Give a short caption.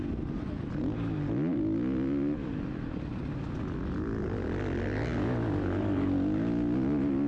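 Husqvarna FC 450 motocross bike's single-cylinder four-stroke engine running hard, its pitch rising and falling over and over as the rider opens and closes the throttle and shifts through the gears.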